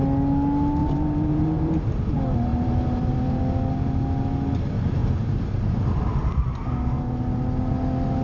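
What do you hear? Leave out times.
BMW Z4 3.0i's M54 straight-six engine at full throttle, heard from inside the cabin. Its pitch climbs in long pulls through the gears.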